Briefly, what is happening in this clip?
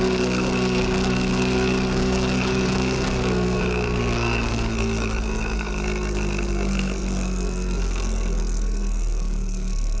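Motorcycle engine heard from the rider's seat, running at steady revs with wind rumble on the microphone.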